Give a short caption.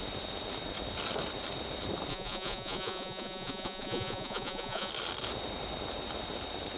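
Window tint film being handled and pressed onto wet glass.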